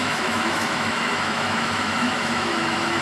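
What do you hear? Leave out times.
Steady hum and even rushing noise of a kitchen appliance running.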